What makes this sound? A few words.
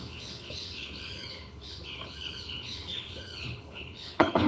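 bird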